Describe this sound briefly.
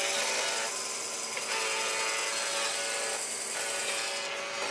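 Band saw running and cutting a curved line through a thick wooden block, the blade's steady cutting noise over the hum of the motor. Two sharp clicks along the way.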